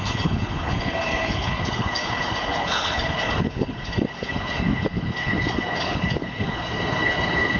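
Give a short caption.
LIRR M7 electric multiple-unit train pulling into the station, its wheels rumbling and clicking over the rails under a steady high whine from the traction motors.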